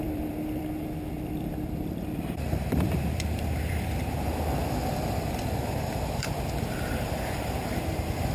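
Steady low outdoor rumble on the water, with a sharp click about two and a half seconds in and another short click near six and a half seconds in.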